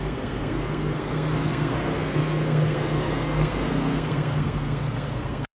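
Steady street traffic heard from a high balcony: an even rush of noise with a low hum, cutting off suddenly about five and a half seconds in.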